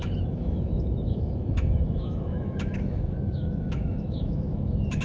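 Outdoor morning ambience: short, faint bird chirps every second or so over a steady low rumble.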